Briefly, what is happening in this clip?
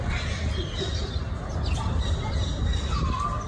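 A few short, scattered bird calls and chirps, some gliding down in pitch, over a steady low rumble.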